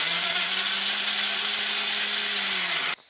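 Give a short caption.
Crompton electric mixer grinder running, grinding chopped tomatoes into a paste.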